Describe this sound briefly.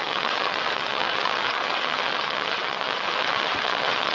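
Heavy rain falling steadily.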